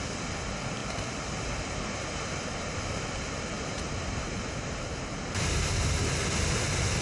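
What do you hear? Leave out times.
Steady rushing hiss of water jetting under pressure from a burst water pipeline and spraying high into the air.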